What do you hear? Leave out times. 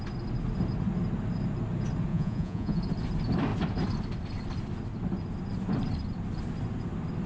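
City route bus's engine and road noise heard from inside the cab while driving, a steady low rumble with a faint steady high whine.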